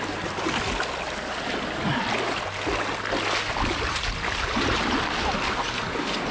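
Shallow seawater splashing and sloshing as a person wades beside an inflatable boat, with small waves lapping against it; the splashing is steady, with many small irregular splashes.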